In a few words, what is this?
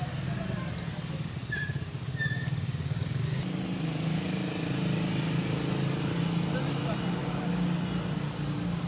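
motorcycle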